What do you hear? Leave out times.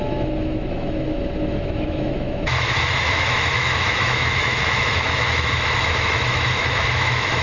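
Mi-24 attack helicopter in flight, heard from a camera mounted on the outside of its nose: a steady, loud rumble of engines, rotor and rushing air.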